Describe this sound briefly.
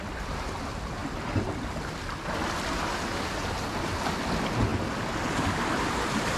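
Sea waves washing and splashing against concrete breakwater blocks, with wind buffeting the microphone in a steady low rumble.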